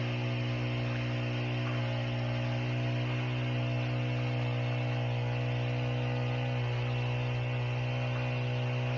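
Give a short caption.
Small gasoline engine of a vibrating power screed running steadily at full throttle, humming without a break as the screed board vibrates over fresh concrete.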